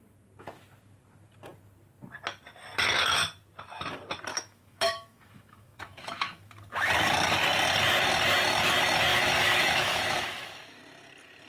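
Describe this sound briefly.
Knocks and clicks as an electric hand mixer is handled at a glass bowl.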